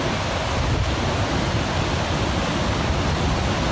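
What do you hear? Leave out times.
Fast mountain river rushing over boulders in white-water rapids: a steady, full rushing of water.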